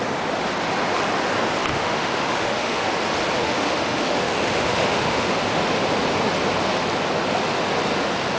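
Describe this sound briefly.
Ocean surf breaking, heard as a steady, even rush of waves.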